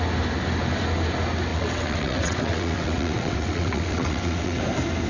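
A vehicle engine running steadily at idle, a low hum, with a few light clicks.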